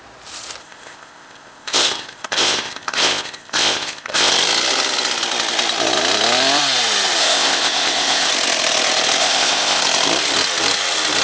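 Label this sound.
chainsaw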